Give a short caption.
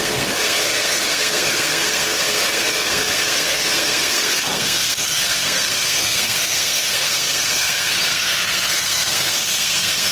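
Steam locomotive letting off steam: a loud, steady hiss.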